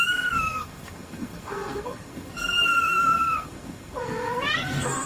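Kittens mewing: four high, thin mews. Two are long and level, a short one falls between them, and the last slides up and then down.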